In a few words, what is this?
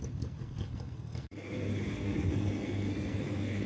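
combine harvester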